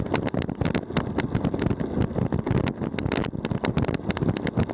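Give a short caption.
DF velomobile rolling at about 40 km/h: a steady road and tyre rumble with constant rattling clicks, mixed with wind noise on the microphone.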